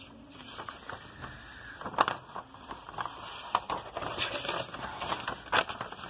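Sheets of paper rustling and crinkling as handwritten note pages are turned over and shifted, with a few sharper crinkles along the way.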